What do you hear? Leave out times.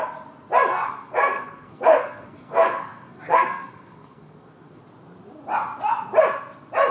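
Dogs barking in bouts.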